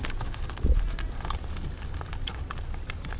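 Open-air field ambience: a steady low rumble with light clicks and crackles scattered through it, and a brief low swell about half a second in.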